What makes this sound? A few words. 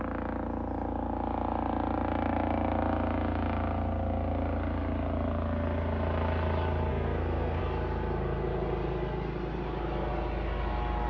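helicopter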